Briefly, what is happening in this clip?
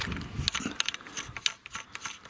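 Handling noise.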